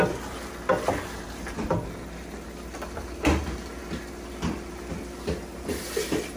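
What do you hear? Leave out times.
A spoon stirring egusi soup in a cooking pot.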